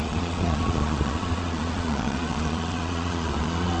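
Six-cylinder diesel engine of a New Holland combine harvester running steadily with a low, even hum as the machine creeps up steel ramps.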